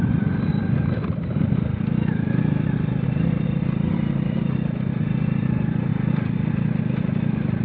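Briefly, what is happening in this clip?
Small motorcycle engine running steadily while being ridden along a rough dirt trail, heard from the bike itself, with a faint held whine above the engine note.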